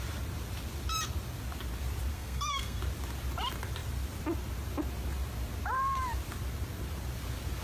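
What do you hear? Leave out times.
Tiny kitten mewing faintly.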